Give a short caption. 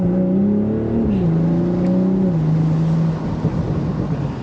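BMW Z4 M40i's turbocharged 3.0-litre inline-six accelerating hard.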